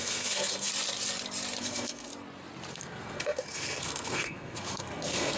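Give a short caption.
Sweet potato slices sizzling in hot oil in a wok, with a metal skimmer clinking now and then.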